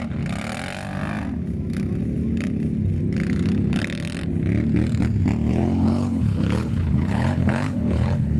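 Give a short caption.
ATV engines revving up and down over and over.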